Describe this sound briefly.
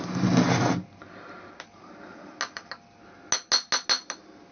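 Porcelain pestle grinding blue vitriol (copper sulfate) crystals in a porcelain mortar.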